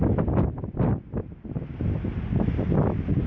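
Wind buffeting the microphone in loud, uneven gusts, a low rumbling rush with no steady tone.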